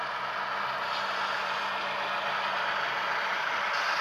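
Model railroad diesel locomotives passing close by, a steady diesel engine sound from the models mixed with the whirr of their motors and wheels on the track, getting a little louder as the lead units go past.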